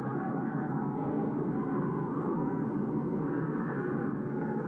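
Blizzard wind blowing hard across the microphone: a loud, steady low rush with gusts that swell and fade.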